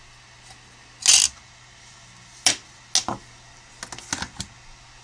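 Small metal tools and loose transistor pins clicking and tapping on a wooden workbench during desoldering: a short scraping burst about a second in, then two sharp clicks and a quick run of light ticks.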